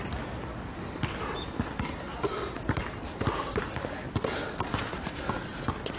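Basketball bouncing on an outdoor court, with sharp, irregularly spaced bounces. The two loudest come about a second apart near the middle, and the bounces come quicker in the second half.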